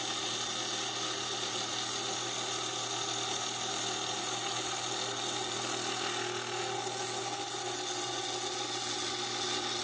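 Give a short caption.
Lapidary trim saw running steadily, its diamond blade grinding through an agate held against it in the coolant. There is a constant motor hum under the cutting noise.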